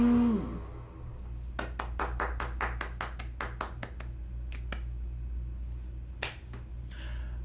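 A person clapping hands lightly, about a dozen claps at four or five a second, then one more single clap a little later.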